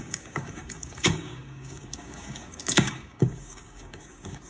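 Cardboard box and plastic wrap being handled as a glass nano aquarium is unpacked: a few sharp knocks and bumps, with rustling between them.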